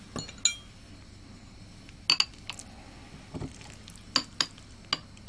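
Porcelain soup spoon clinking against a ceramic rice bowl while scooping food, a series of short, sharp clinks.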